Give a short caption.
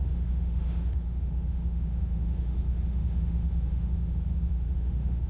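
Nissan 240SX drift car's engine idling steadily, heard from inside its stripped, roll-caged cabin: a low, even drone with no revving.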